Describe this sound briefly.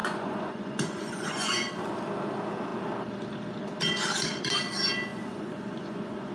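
A metal slotted spoon clinks against stainless steel pans while grapes are lifted out of boiling water. There are several sharp, ringing taps spread through.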